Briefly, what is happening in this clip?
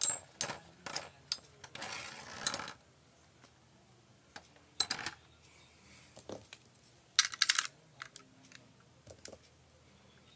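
Beyblade spinning tops battling in a clear plastic stadium: rapid clacks as the tops strike each other and the stadium wall, over the scraping whirr of their tips on the floor. The clashing is densest for the first two-thirds and thins out later.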